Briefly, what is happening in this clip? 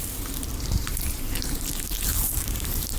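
Oiled gloved hands rubbing and massaging close to the microphone: soft wet, sticky squishing with many small clicks.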